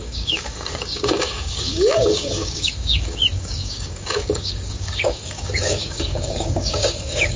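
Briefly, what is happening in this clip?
Ducklings foraging in grass, faint.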